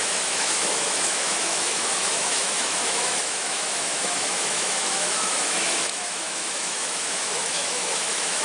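Steady rushing noise of running water, loud and even throughout, dipping slightly in level about three seconds in and again about five and a half seconds in.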